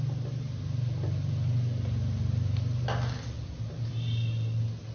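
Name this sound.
cooking pan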